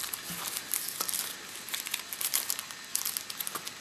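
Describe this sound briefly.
Paper filter sleeves and a soft fabric filter pouch being handled: irregular rustling and crinkling as square camera filters are tucked into the pouch's slots and the pouch is folded shut.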